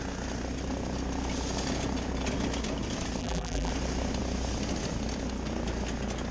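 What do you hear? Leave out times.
Yerf-Dog 3203 go-kart's small single-cylinder engine running hard as the kart is driven off-road, its governor spring zip-tied so the governor won't engage.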